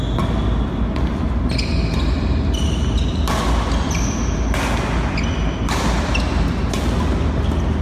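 Badminton rally: the shuttlecock is struck by rackets about once a second, with short high squeaks of court shoes on the floor between the hits.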